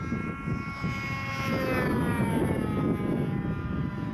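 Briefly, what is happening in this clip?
Electric motor and propeller of a 3D-printed Zivko Edge 540 model plane whining as it taxis on grass.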